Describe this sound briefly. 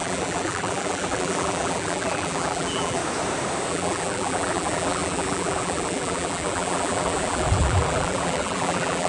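Steady rush of flowing mountain water, a stream running below a waterfall.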